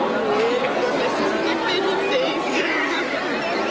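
Crowd chatter: many people talking at once, a steady blur of overlapping voices with no single speaker clear.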